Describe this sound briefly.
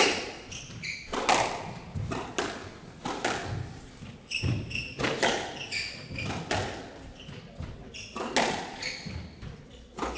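Squash rally: the hollow rubber ball cracking off racket strings.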